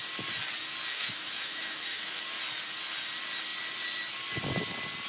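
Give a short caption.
Angle grinder running steadily.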